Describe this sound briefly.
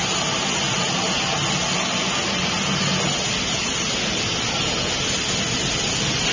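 Steady whirring machine noise with a faint low hum from an FW2030ATC CNC router with a linear automatic tool changer, running its automatic tool-sensor cycle that measures each tool's length in turn.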